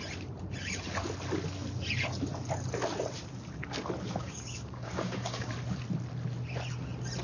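Water splashing and sloshing against rocks in short, irregular bursts as a hooked snook is brought to the water's edge. A steady low hum runs underneath.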